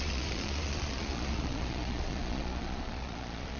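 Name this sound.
truck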